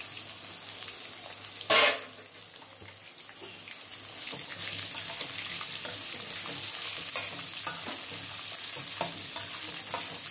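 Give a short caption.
Sliced onions sizzling in a hot oil tempering of mustard seeds, cumin and dals in a stainless steel kadai.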